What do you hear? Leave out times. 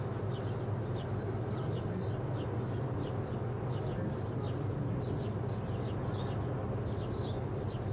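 Live featherless nestling bird peeping.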